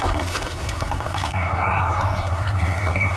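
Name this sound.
outdoor ambience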